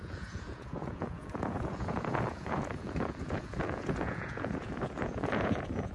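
Wind buffeting a phone's microphone outdoors: a low, uneven rumble that rises and falls with the gusts.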